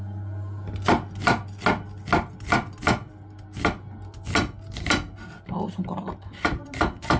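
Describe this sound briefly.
Kitchen knife slicing a peeled onion on a wooden cutting board.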